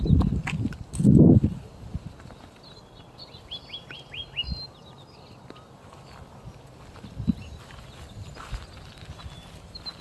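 A small songbird sings a quick run of about six short high notes, each dropping in pitch, around four seconds in, with faint chirps elsewhere. Two loud low thumps come in the first two seconds, along with light scattered steps on a dirt trail.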